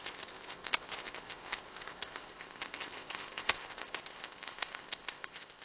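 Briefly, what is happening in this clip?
Irregular crackling.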